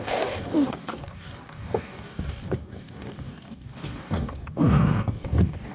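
Kayak paddling: the paddle blades swish and splash through calm water stroke after stroke, with scattered sharp knocks, the loudest swish about four and a half seconds in.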